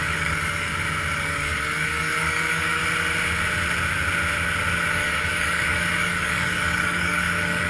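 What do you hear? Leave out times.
Ski-Doo touring snowmobile engine running steadily at trail-cruising speed, heard from the rider's seat.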